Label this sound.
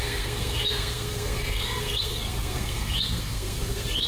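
bird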